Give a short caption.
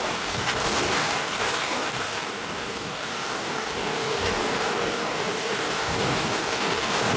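Small ocean waves washing onto the shore.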